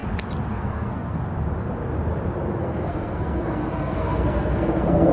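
Road traffic noise: a motor vehicle's engine and tyres, growing steadily louder over the second half as it approaches.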